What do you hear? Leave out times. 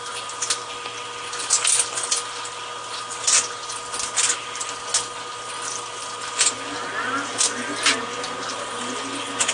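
Cat crunching dry kibble from its dish: faint, irregular crisp crunches, some in quick little clusters.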